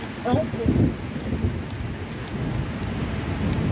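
Windy rainstorm: steady rain with gusts rumbling on the microphone, swelling about half a second and again about a second in.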